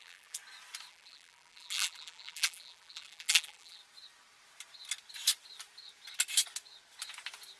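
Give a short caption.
Sheet-metal cover of a home theatre receiver being fitted and screwed down with a cordless drill: a string of sharp metallic clicks and clinks, with a few brief drill runs.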